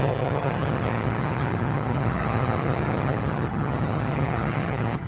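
Airbus A319 jet engines running at taxi power, heard from a distance as a steady rumble and hiss. The sound drops abruptly near the end.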